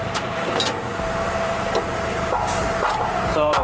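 A tool drawer in a truck service body being unlatched and pulled open: a few sharp clicks and knocks from the latch and drawer, with a short metallic rattle near the end as it slides out on its runners. A steady low hum runs underneath.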